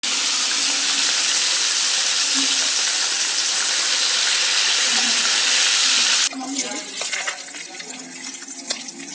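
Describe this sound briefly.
Masala-coated sardines deep-frying in hot oil in a kadai.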